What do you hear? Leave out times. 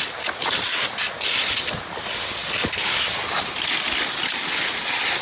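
Cross-country skis sliding on packed snow.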